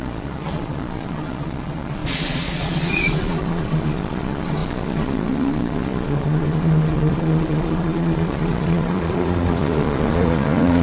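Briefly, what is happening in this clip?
Scania L94UB single-decker bus with its Scania DSC9 diesel, heard from inside the saloon.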